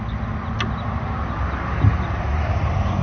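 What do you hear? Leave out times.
A motor vehicle approaching.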